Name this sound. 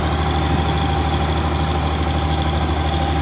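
combine harvester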